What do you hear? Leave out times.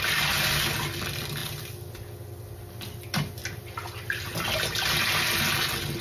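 Soap-laden foam sponge squeezed by hand in a sink of sudsy rinse water.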